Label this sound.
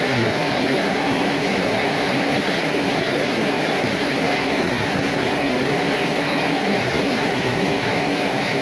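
river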